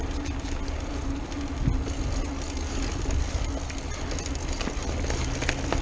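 Mountain bike ridden fast down a dirt trail: steady tyre rumble over the ground with scattered clicks and knocks from the bike rattling over bumps, and wind buffeting the chest-mounted camera's microphone.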